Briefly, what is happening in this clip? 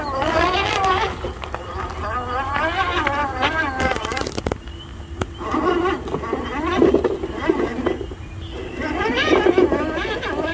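People's voices talking indistinctly, unclear enough that no words come through, with a few sharp knocks or clicks along the way.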